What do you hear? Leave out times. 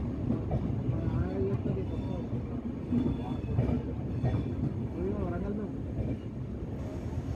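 Indian Railways passenger train rolling out of a station, heard from inside a coach.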